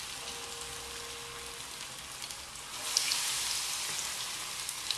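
Hot oil sizzling as grated-potato pakoras deep-fry in a shallow frying pan, with small crackles and pops. The sizzle grows louder about two and a half seconds in, as a second pakora goes into the oil.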